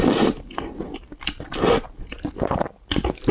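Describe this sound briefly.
A person slurping and chewing noodles.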